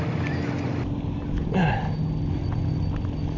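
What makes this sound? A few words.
engine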